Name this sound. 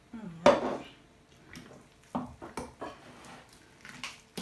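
utensil on bowl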